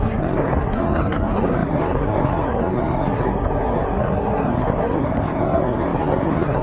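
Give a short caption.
Wind blowing across the camera microphone: a steady, loud rushing rumble.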